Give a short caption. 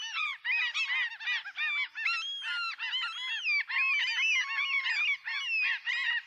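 A flock of gulls calling.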